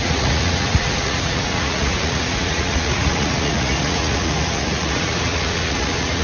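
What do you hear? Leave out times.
High-pressure washer jet spraying water onto the concrete track bed, a steady hiss.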